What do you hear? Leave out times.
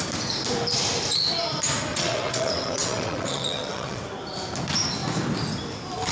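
Basketballs being dribbled on a hardwood gym floor, repeated bounces echoing in a large hall, with short high squeaks from sneakers on the court.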